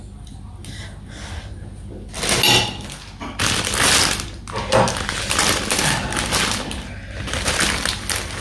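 A sharp knock about two and a half seconds in, then repeated crinkling of a thin plastic bag as it is handled and a spoon scoops inside it.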